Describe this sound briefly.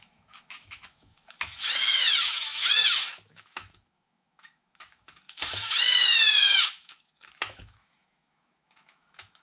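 Cordless electric screwdriver driving screws into an RC truck's plastic chassis.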